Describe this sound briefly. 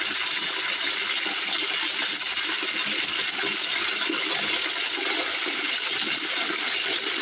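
Tap water pouring steadily into a plastic basin of dried yellow beans as they are washed, with the beans clicking and rattling against each other and the basin.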